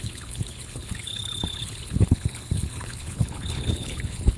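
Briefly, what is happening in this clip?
Water trickling steadily in a garden fish pond.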